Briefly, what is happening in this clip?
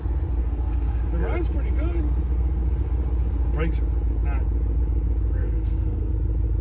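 Supercharged Chevy square-body pickup's engine heard from inside the cab.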